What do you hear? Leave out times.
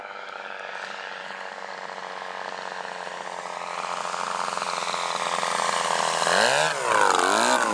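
A 44% scale Yak 54 RC aerobatic plane's DLE-222 four-cylinder two-stroke gas engine, turning a 34x10 propeller, goes up and down in power through 3D manoeuvres.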